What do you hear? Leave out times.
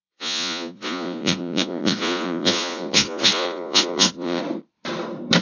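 Small neodymium magnet balls clicking sharply as they snap together, about ten clicks in all, over a continuous rattle of balls rubbing and rolling against one another.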